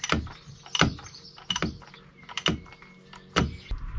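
Sharp metallic clicks and clinks of a ratchet socket wrench being worked on a fitting in a car engine bay, about one every second.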